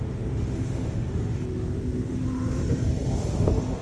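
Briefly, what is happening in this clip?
Shafer Queen tour boat's engine running steadily under way: a low drone with a pitched hum that slides down in pitch a couple of times, over water and wind noise.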